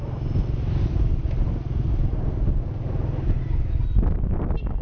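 Wind rumbling on a phone microphone riding on a moving motorbike, mixed with the motorbike's engine and the traffic around it. About four seconds in, the street noise turns busier and more clattery, with a quick run of high beeps about a second before the end.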